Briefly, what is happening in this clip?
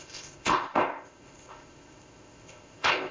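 The projector's removed metal handle and parts knocking and being set down on the work table.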